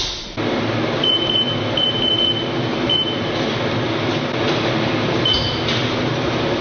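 Steady hum of a Haas CNC machining centre running in the shop. A few short high beeps come between about a half and two and a half seconds in, and one more near the end; these are the kind the Haas control gives as its keys are pressed.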